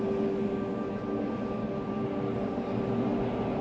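A train running along the track: a steady rumble with several held humming tones over it.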